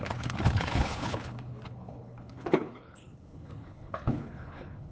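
A paper-wrapped package is pushed into a refrigerator. The paper bag rustles and glass bottles and jars on the shelves clink together for the first second or so. Then come two knocks, one near the middle and one about four seconds in.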